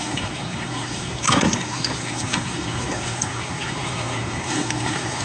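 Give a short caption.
Steady trickle of liquid, coolant draining from the cooling system. Over it come sharp clicks and knocks of hoses and clamps being handled.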